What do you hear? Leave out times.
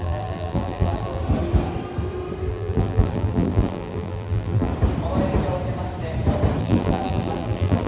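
Odakyu 3000 series electric train pulling out of a station and gathering speed, its wheels knocking over rail joints in a quickening series of clacks under the running noise. The train was being withdrawn from service over a reported abnormal noise.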